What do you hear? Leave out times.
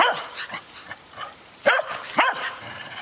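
Corgi barking over and over in quick runs of short, sharp play barks, urging the other dog to play.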